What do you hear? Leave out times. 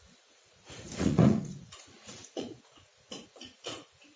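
Parts of an 18-inch Asahi convertible industrial stand fan being handled and fitted together: the plastic base and metal pole knock, clatter and scrape in irregular bursts with short quiet gaps between.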